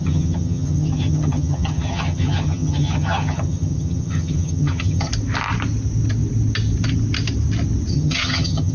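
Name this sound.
camp table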